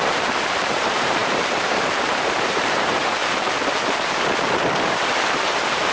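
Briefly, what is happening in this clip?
Freefall wind rushing over the skydiver's helmet-mounted camera as a steady roar of air noise.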